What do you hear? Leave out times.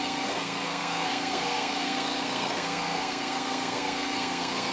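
Small engine running steadily at a constant speed.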